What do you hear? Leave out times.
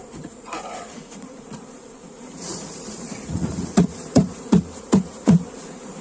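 Honeybees buzzing steadily while the hive parts they cling to are knocked again and again to shake the bees down into the hive. The knocks come irregularly.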